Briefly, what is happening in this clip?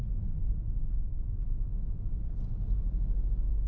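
Low rumble of a BMW heard from inside the cabin as it drives slowly.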